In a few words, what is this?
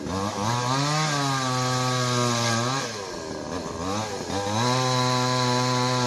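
chainsaw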